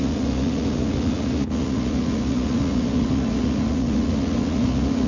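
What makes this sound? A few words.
hum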